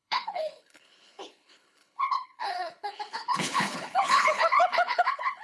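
A person laughing hard, high-pitched, in quick repeated bursts that grow louder and faster about halfway through.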